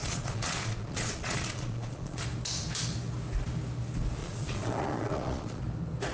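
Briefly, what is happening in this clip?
Irregular sharp clicks, taps and crinkles from handling a plastic zipper bag of homemade bread and working on a cutting board, over a steady low hum.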